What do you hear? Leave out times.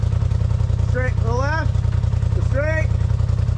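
Polaris RZR Turbo side-by-side's engine running low and steady while it crawls over rocks, its note shifting abruptly a few times, with short bursts of voices over it.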